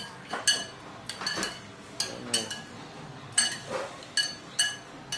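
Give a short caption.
Chopsticks and a metal spoon clinking against a ceramic bowl while mixing meat in a marinade: a string of irregular sharp clinks, each ringing briefly.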